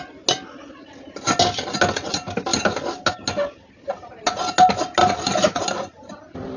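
A steel ladle stirring in an aluminium handi, clinking and scraping against the pot's sides in two quick clattering bursts, after a few sharp clicks of metal on metal as masala is tipped in from a plate. A quieter steady noise takes over near the end.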